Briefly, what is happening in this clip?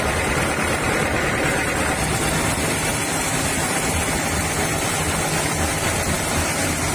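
Band sawmill running steadily: the machine's motor and spinning band blade give a constant whine.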